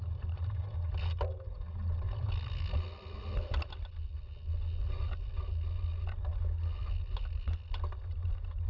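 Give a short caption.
Cyclocross bike ridden over sand, brick paving and grass, heard from a handlebar-mounted camera: a heavy steady rumble of wind and road vibration on the microphone, with frequent rattles and knocks from the bumps and tyre noise over the ground.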